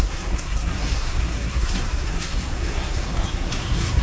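Light rain and running hose water splashing on wet concrete, with scattered faint drips and a steady low rumble underneath.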